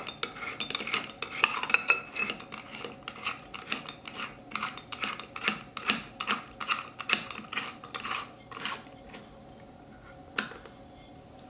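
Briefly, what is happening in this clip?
Clear glass pendant lamp shade clinking and tapping against its threaded socket as it is fitted on by hand.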